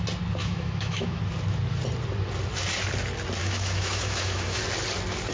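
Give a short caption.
Small tools and parts being handled.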